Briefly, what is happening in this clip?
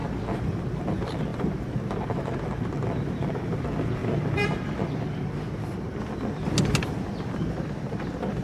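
Steady rumble and road noise inside a car driving over a rough, unpaved gravel road, with a few sharp knocks and rattles from the bumps.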